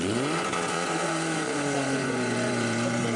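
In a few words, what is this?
fire pump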